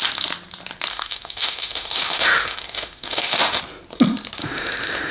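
Foil wrapper of a Topps Chrome baseball card pack being torn open and crinkled in the hands, in several crackly bursts.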